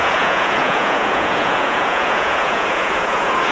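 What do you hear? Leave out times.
Steady rushing noise of wind and waves, even and unbroken.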